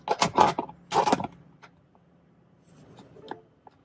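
Handling noises of a car key being fitted into a key programmer's transponder reader: a few short scuffs and clicks in the first second and a half, then only faint scratching.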